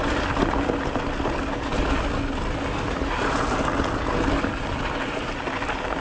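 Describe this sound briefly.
Mountain bike rolling over a rough gravel dirt road: steady tyre crunch and frame rattle with a constant low hum, and wind rumbling on the camera microphone.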